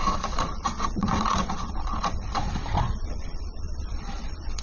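Light plastic clicks and taps as rubber loom bands are stretched onto the pins of a plastic band loom, a cluster in the first three seconds and then only a couple more, over a steady low hum.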